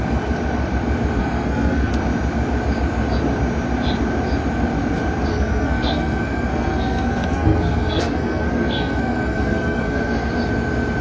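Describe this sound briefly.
Cab of an electric freight locomotive under way: a steady running rumble with a constant high whine and scattered light clicks.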